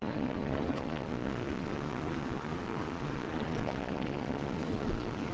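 Steady rush of flowing creek water over rocks. In the first moment a short voice-like sound rises and falls in pitch, then is cut off abruptly.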